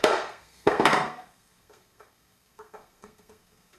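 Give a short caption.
Hand-tool work on the motor mounting.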